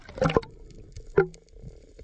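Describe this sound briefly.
Water gurgling and splashing around a camera at and just below the sea surface, in many irregular bursts over a constant low rumble.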